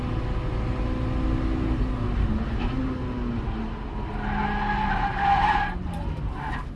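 Honda S2000's inline-four running, heard from inside the cabin, its note dropping as the car brakes hard from about 113 mph. The tires then squeal loudly for about a second and a half past the middle, with a few short squeals after.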